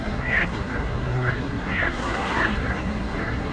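Ducks quacking in a run of short calls, roughly two a second, over a steady outdoor background.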